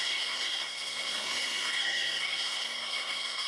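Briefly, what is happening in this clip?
Band saw running steadily as it cuts through a thick Baltic birch plywood board.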